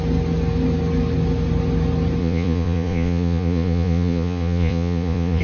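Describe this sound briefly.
A steady hum with several held tones, with scattered faint clicks as the selection keypad buttons of a USI combo vending machine are pressed to set item prices.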